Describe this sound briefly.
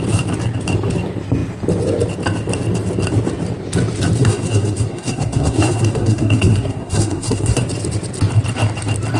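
Stone pestle crushing and grinding shallots, garlic and spices on a flat stone mortar.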